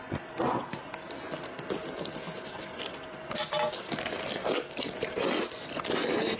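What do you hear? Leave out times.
Sticky, wet handling of a sauce-covered braised head.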